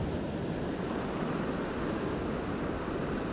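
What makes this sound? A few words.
waves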